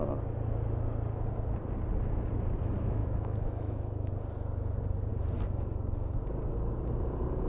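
Yamaha Smash underbone motorcycle's single-cylinder four-stroke engine running steadily: a constant low engine note with a rushing noise over it.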